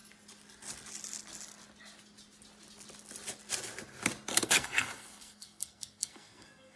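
Cardboard shipping box being cut open and handled: a knife scraping through packing tape, then a cluster of sharp knocks and clicks against the box about three and a half to four and a half seconds in.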